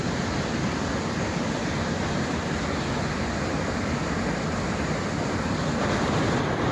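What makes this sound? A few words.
creek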